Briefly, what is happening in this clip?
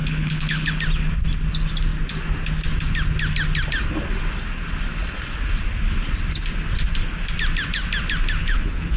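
Small songbirds at a feeder chirping, with short high chirps scattered throughout and several quick series of rapid repeated call notes, over a low background rumble.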